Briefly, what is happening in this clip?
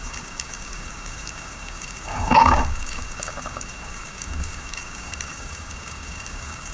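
Underwater ambience on a breath-hold spearfishing dive: a faint steady hiss and low rumble with light crackling.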